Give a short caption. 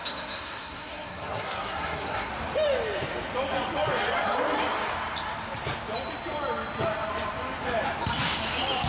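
Sharp slaps of a volleyball being struck and hitting the court at intervals, with players shouting and calling to each other, echoing in a large sports dome.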